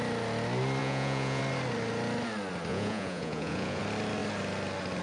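Husqvarna two-stroke chainsaw running at high revs while cutting into a log. Its pitch sags about halfway through as the chain bogs in the wood, then climbs back.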